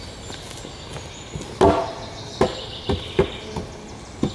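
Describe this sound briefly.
Gränsfors Bruks felling axe chopping a branch on the ground.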